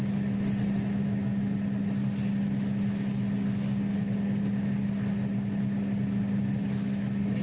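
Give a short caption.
Steady low motor hum, with a few faint clicks and taps over it.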